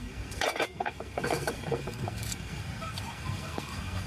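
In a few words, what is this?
mortar and pestle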